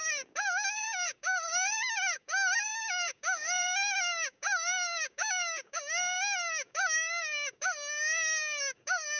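A predator call sounding a high, wavering distress cry to lure coyotes. The cry repeats about eleven times, each one under a second long, with a pitch that rises and falls.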